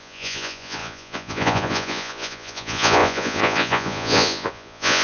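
Paper gift bags being handled, crinkling and rustling in irregular crackles, loudest about three to four seconds in, with a steadier rustle starting near the end.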